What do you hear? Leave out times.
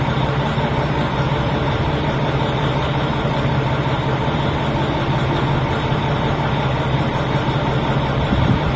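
Diesel railcar engine running steadily, a constant low hum with no rise or fall in pitch.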